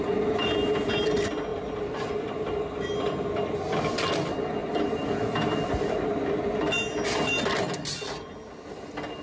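Mechanical punch press running with a steady hum, banging as its ram punches round blanks out of steel strip, roughly every three seconds. It is quieter near the end.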